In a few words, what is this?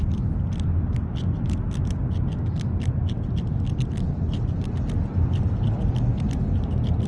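rodent gnawing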